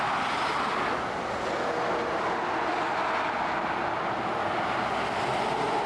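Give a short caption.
Steady motorway traffic passing: tyre noise and the engines of cars, a coach and heavy lorries.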